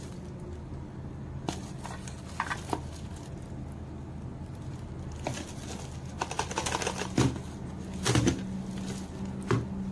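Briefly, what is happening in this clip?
A boxed food steamer being handled in its plastic wrapping: soft plastic rustling.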